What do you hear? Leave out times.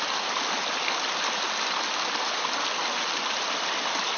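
Mountain stream water running over rocks and a small cascade in a steady rush.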